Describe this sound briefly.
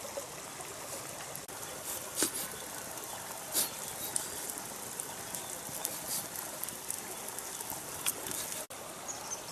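A stream trickling steadily.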